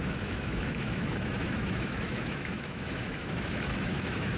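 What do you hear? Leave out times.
Wind and rain rushing around a car, heard from inside the car, with wind gusting on the microphone.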